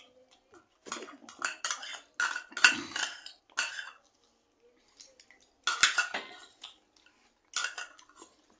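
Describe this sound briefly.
Spoons clinking and scraping against bowls in irregular clatters, as people eat noodles from them.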